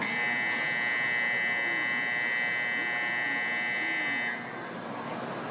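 Shinkansen door-closing warning buzzer sounding one steady buzz of about four seconds, which signals that the doors are closing for departure. The buzz is heard over the steady hum of a train standing at the platform.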